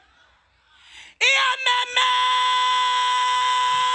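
A praise poet's voice in performance: after a second-long near-silent pause she cries out, then holds one long, high, steady note from about two seconds in.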